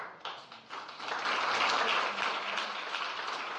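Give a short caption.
Audience applauding.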